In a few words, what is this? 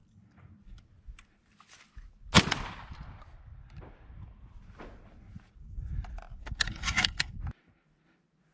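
shotgun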